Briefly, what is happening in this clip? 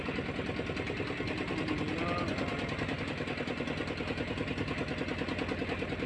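Motorboat engine running steadily under way, a fast, even chugging beat with no change in pace.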